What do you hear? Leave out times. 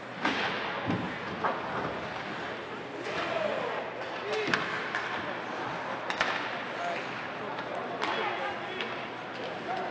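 Ice hockey in play in an indoor rink: skates scraping on the ice and several sharp clacks and thuds of sticks, puck and boards, over crowd chatter and a few shouts.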